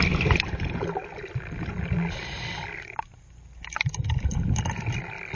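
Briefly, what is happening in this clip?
Water sloshing and gurgling in irregular surges as the camera passes from the surface to below the waterline beside a boat hull.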